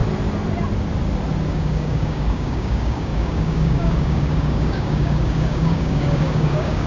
Boulevard Saint Germain - Traffic cop Boulevard Saint Germain
Traffic with traffic cop Boulevard Saint Germain, Paris.